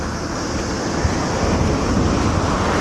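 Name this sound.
insects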